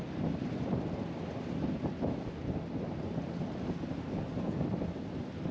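Wind buffeting the microphone on a moving cruise boat: a steady, uneven low rumble.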